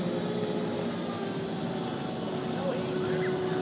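Chrysler Turbine Car's gas turbine engine running steadily as the car rolls slowly at low throttle, not revved, with a thin high whine over a steady rush.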